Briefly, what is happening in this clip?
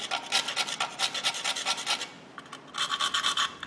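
Hand scraping of rust off the steel shoe mounting pads of a brake backing plate: quick back-and-forth rasping strokes.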